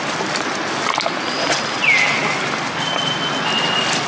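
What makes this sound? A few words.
leaf litter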